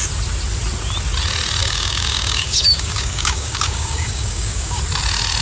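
A few short bird chirps over a steady high hiss and low rumble.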